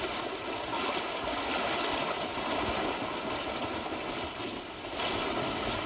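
Small sea waves washing in over shallow water and sand around a person's legs, a steady wash of water with a fresh wave surging in about five seconds in.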